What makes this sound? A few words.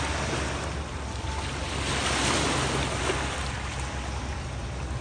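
lake waves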